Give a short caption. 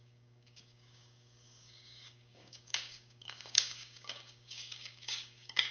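Marker strokes on board and handling of cut board pieces on a cutting mat.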